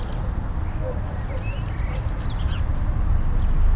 Mariánské Radčice, Tschechische Republik - Village fair from outside the village
Village fair from outside the village.